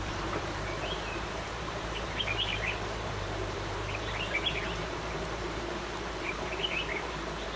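Red-whiskered bulbul calling faintly, four short chirpy phrases spaced about two seconds apart, over a low steady hum.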